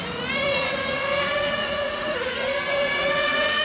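Small nitro (glow-fuel) engine of a Serpent 720 1:10 RC touring car running at high revs, a high-pitched whine. The pitch drops as the throttle is lifted right at the start and climbs back up, dips again briefly about halfway through, then holds high.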